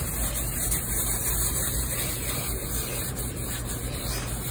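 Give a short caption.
Microfiber cloth rubbing and wiping across a metal appliance surface, over a steady low hum.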